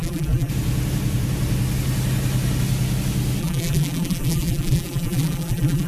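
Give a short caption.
A fishing vessel's diesel engine running steadily underway, a constant deep drone with a strong low hum.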